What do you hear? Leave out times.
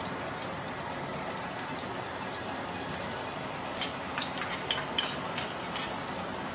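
Diced garlic sizzling steadily in hot oil in a wok.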